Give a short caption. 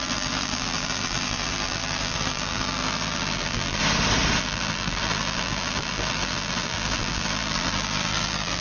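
A trailer-mounted diesel air compressor running at a steady speed. Its three-cylinder diesel engine drives a three-cylinder air compressor, and the engine's pitch holds constant throughout.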